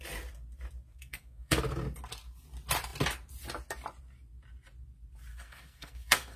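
Tape runner laying short strips of adhesive onto cardstock with brief rasps, then a cardstock panel set down and pressed on, with a few sharp taps and paper rustles. The loudest rasp comes about one and a half seconds in, and a sharp tap about six seconds in.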